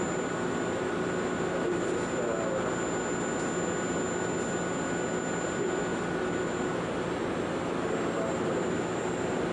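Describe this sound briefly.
Steady hum and rushing noise from the LASIK laser suite's equipment, with a faint constant high whine running throughout.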